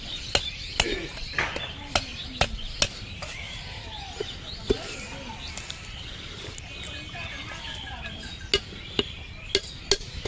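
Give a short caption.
Machete chopping into a green coconut's husk and shell: a run of sharp strikes.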